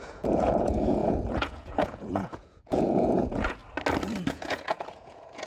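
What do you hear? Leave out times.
Skateboard wheels rolling loudly over rough asphalt in two stretches.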